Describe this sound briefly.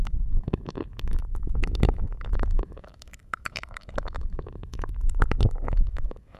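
ASMR straw 'brain-sucking' trigger.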